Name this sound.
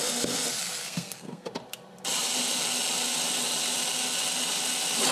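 cordless screwdriver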